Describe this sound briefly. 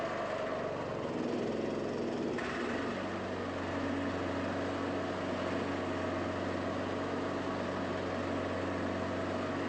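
Gas walk-behind lawnmower engine running steadily just after its first pull-start of the season.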